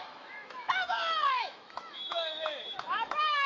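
Spectators shouting and yelling encouragement in loud, high-pitched bursts with sliding pitch, the loudest about half a second in and again near the end.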